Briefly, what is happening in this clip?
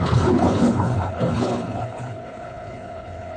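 The MGM lion's roar from a movie's opening logo, played back through a home theater's speakers.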